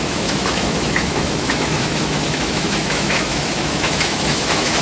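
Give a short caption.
Rain falling steadily on a surface, with scattered sharp ticks of drops striking and a low rumble of thunder underneath.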